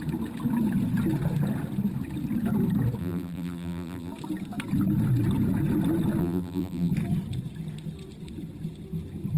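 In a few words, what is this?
scuba bubbles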